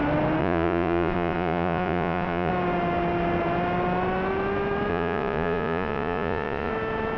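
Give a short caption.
Small brushless motor and 6x3 propeller of a Wing Wing Z-84 flying wing whining steadily in flight, over a constant rush of wind noise.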